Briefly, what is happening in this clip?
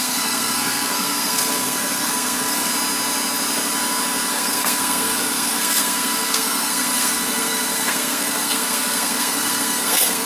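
MIG welder laying short tack welds on the Civic's steel radiator core support.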